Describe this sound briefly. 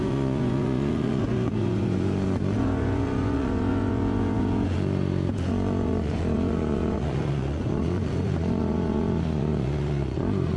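Off-road vehicle engine running under way, revving up and down again and again as it is ridden, with some clattering over rough ground.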